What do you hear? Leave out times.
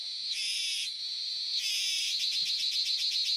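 Tropical rainforest cicadas calling loudly.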